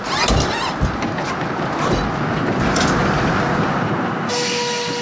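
An old forklift's engine running as it drives, with a single clunk about half a second in. Near the end it cuts to a steady hum of sawmill machinery.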